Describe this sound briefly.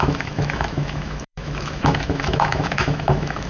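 Wire whisk stirring thick egg-yolk and flour batter for a chiffon cake in a glass bowl: irregular wet squishing and light clicks of the wires against the glass.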